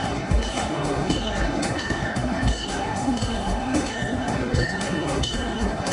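Canadian National diesel locomotives hauling a freight train past at close range, their engines rumbling low and steady, while a bell rings in a rapid, even rhythm of about three strokes a second.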